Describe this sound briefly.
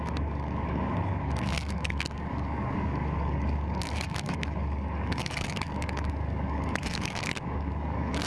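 A Silverton boat running under way: water rushing and spraying along the hull over a steady low engine drone, with frequent sharp, irregular splashes as waves and spray strike the hull.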